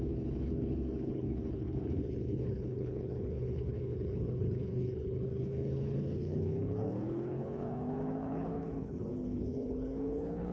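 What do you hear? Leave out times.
Aprilia Tuono V4 1100's V4 engine heard from on board the bike, revving up and dropping back as it accelerates and shifts, with its pitch rising and falling in repeated sweeps.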